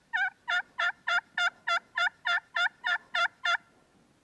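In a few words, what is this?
turkey call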